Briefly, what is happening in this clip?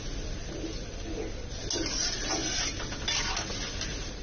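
Spoon stirring fried fish into curry in a metal pot on a gas stove, with a few sharp clinks of the spoon against the pot.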